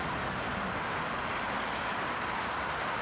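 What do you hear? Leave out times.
Steady road-traffic noise.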